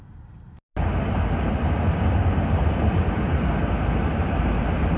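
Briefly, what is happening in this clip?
Paper food wrapper crinkling and rustling in irregular bursts as a sandwich in it is handled.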